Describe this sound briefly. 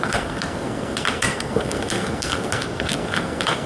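Small screwdriver backing the screws out of a netbook's plastic bottom cover: irregular runs of small clicks and ticks as the bit works in the screw heads, with short pauses between screws.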